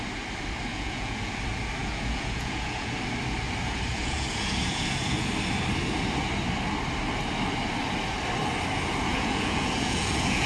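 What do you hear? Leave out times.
Two Class 47 diesel locomotives, running with their Sulzer twelve-cylinder engines, approach and pass hauling a train of coaches.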